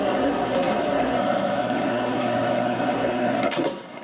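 Breville Infuser espresso machine's vibratory pump humming steadily at full brewing pressure while the shot pours, then cutting off with a short click near the end as the shot is stopped at its target yield of about 40 g.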